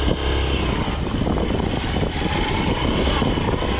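Motorcycle engine running steadily with a deep rumble as the bike rides slowly along a dirt track.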